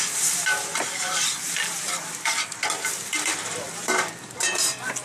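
Onions, garlic and butter sizzling in a stainless pot over a charcoal fire, with a utensil stirring and scraping against the pot in a run of metal clicks and scrapes.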